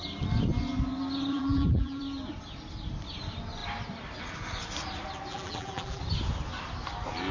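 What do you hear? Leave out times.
Cattle mooing.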